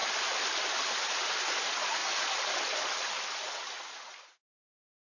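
Steady rushing outdoor ambience, an even hiss like running water, that fades out about three and a half seconds in.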